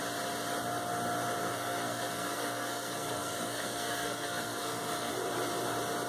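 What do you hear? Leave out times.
Stihl RE 109 electric pressure washer running steadily: its motor and pump hum under the hiss of the water jet while rinsing a car with plain water before the soap.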